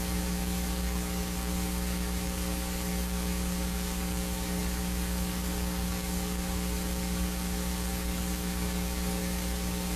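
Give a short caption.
Steady electrical mains hum with a stack of buzzing overtones over a constant hiss, unchanging throughout; no speech or other sounds come through.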